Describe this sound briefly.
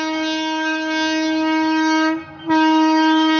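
Train horn sounding in about six long blasts with brief breaks.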